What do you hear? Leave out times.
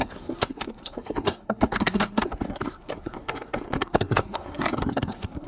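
The plastic air filter housing of a 2003 Ford Thunderbird knocking and clicking as its top piece is twisted and worked into place by hand: a rapid, irregular run of clicks and knocks.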